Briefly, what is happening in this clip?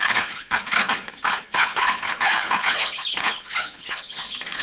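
Long air-filled modelling balloons being swung and knocked together, rubber rubbing and striking rubber in a quick, irregular series of short sounds.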